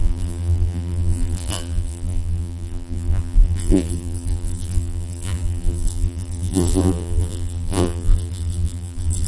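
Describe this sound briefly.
Pet rat chewing shredded salad: a fast, continuous run of small crunching clicks, with a few louder knocks now and then, over a steady low hum.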